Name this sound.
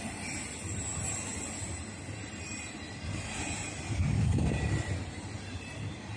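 freight train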